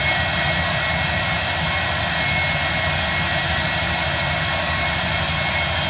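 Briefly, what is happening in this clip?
Pilatus PC-24's Williams FJ44 turbofan running steadily: an even roar with a high, steady whine.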